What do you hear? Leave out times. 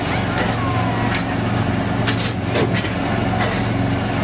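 Small gasoline engine of an Autopia ride car running steadily while it is driven along the track, with a few short bits of voice over it.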